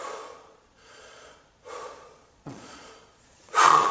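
A man breathing hard through kettlebell snatches with a 32 kg bell: a sharp, forceful exhale about every two seconds with quieter breaths between, the strongest near the end.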